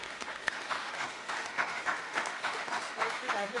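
Applause: many people clapping rapidly, with voices starting to talk over it near the end.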